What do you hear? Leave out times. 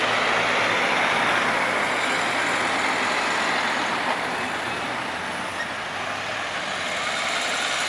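Road traffic: cars driving past on a street.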